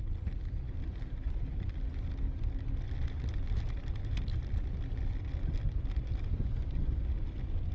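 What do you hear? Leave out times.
Wind buffeting the microphone of a camera mounted on a moving bicycle, with a steady rumble of tyre and road noise and scattered small knocks and rattles from the loosely held camera.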